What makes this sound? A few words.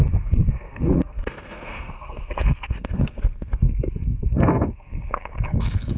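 water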